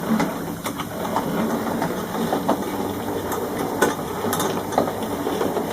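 4mm scale EM gauge model goods train running along the track, with faint irregular clicks of wheels over rail joints over a light mechanical whir.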